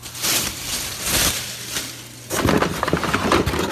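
Blister-carded die-cast toy cars being handled and shuffled: a sliding, hissy rustle of card and plastic about half a second in, then from about two and a half seconds a run of crinkling clicks and clacks as the packs are moved.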